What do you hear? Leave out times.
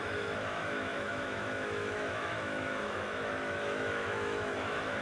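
Hypervolt percussion massage gun running steadily, a continuous motor hum with a high whine, its head pressed against the muscles of the upper back.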